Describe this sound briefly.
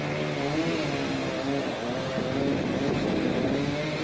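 A small engine runs for the whole stretch, its speed and pitch rising and falling unevenly.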